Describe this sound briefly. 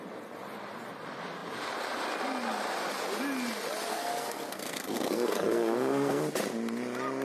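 Rally cars at full throttle on a tarmac stage: the first accelerates hard, its engine note climbing and dropping through several gear changes as it passes.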